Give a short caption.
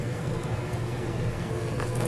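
Steady hum of an electric fan motor running.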